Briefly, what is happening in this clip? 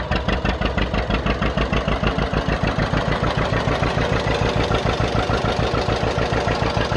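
1958 John Deere 620's two-cylinder engine running with a popping exhaust beat.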